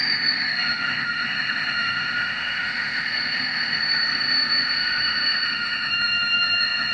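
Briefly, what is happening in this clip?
Atlas N scale GP30's factory LokSound sound decoder playing its dynamic brake sound through the locomotive's tiny speaker.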